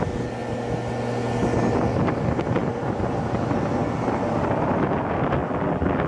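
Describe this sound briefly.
Motor scooter's engine running under way, its pitch rising and falling with the throttle, with wind noise on the microphone throughout; in the last part the engine fades under the wind.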